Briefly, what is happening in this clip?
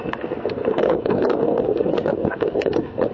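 Gusty wind noise on the microphone, broken by many irregular sharp clicks and pops.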